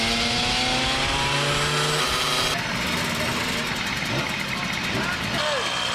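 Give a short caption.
Small two-stroke moped engines running on the road in several cut-together stretches, the pitch climbing slowly as a moped picks up speed.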